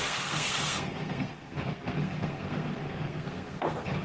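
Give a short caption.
Aerosol freezer spray (component cooler) hissing in about eight quick squirts.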